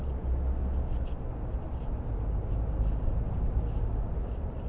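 Iveco truck's diesel engine and tyre noise heard from inside the cab while driving, a steady, mostly low-pitched sound.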